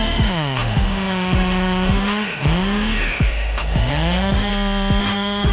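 Stihl two-stroke chainsaw cutting through a log at high revs. Its engine note drops in pitch several times as the chain bites into the wood and climbs back as it frees.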